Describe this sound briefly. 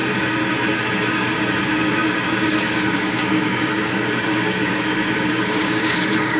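Power-vent water heater's exhaust blower running out of its 3-inch side-wall vent with no suppressor fitted: a steady drone made of several steady tones, the unsilenced exhaust noise the owner finds far too loud. A few light clicks and taps come from the vent's PVC elbow being handled.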